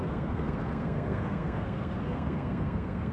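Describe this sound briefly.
Steady roar of road traffic.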